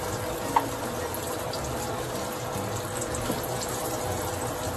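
Egg-battered fish fillets sizzling steadily in hot oil in a skillet, with two light clicks of a spatula against the pan near the start.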